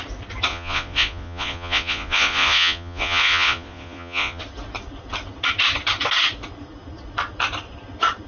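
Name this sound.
plastic parts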